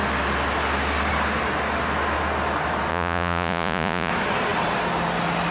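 Steady distant road-traffic noise with a low engine hum; the deepest hum fades about three and a half seconds in while a higher drone carries on.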